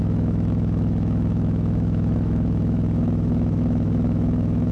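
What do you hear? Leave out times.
Triumph Scrambler 1200 XC's parallel-twin engine running under steady throttle at a constant cruising speed.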